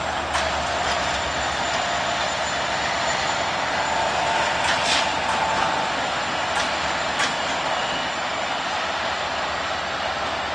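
Passenger coaches of a departing train rolling slowly past, a steady rumble of wheels on rail with a few sharp clicks as wheels pass over rail joints. A thin, steady high whine sounds throughout.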